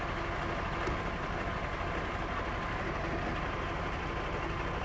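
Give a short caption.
Fire engine's engine running steadily, with a thin steady high tone through it.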